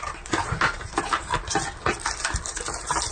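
Unboxing: a cardboard box and its packaging handled as a portable blender is lifted out, giving an irregular run of light knocks, clicks and scrapes.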